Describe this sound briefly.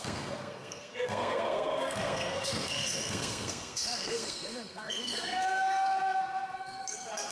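A basketball being dribbled and bounced on a gym floor during play, repeated hard bounces ringing in a large, echoing gym, with players' voices calling out over it.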